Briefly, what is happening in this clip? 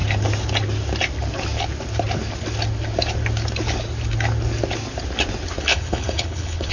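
Golden retriever mother licking her two-week-old nursing puppies.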